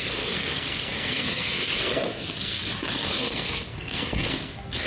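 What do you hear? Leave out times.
Air Hogs Hyper Tracks remote-control tracked cars driving on a hardwood floor: their small electric motors whir and their tracks rattle, swelling and easing as they speed up and slow down, with a few sharp knocks as they bump into each other.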